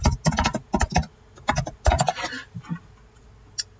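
Typing on a computer keyboard: a quick, uneven run of key clicks that stops about three seconds in, with one last click near the end.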